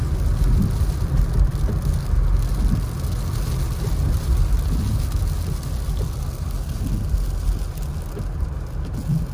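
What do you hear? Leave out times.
Low road and engine rumble heard inside a car driving on a snow-covered road, easing off as the car slows in traffic.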